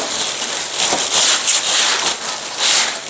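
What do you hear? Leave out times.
Plastic wrapping rustling and crinkling in repeated handfuls as powder-coated steel bed-frame pieces are unwrapped and handled, with light clinks of metal.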